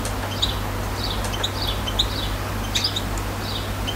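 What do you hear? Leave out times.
Small birds chirping.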